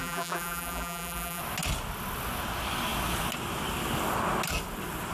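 Four separate sharp knocks or clicks, spaced one to two seconds apart, the second and last the loudest, over a low steady rumble.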